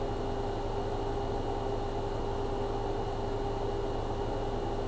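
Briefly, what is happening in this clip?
Steady room hum: a constant droning tone over an even hiss, with no other events.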